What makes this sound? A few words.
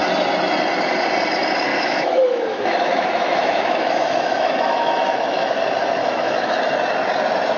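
RC truck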